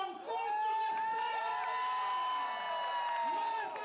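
Audience cheering and screaming, with many long high-pitched screams held and overlapping for about three seconds.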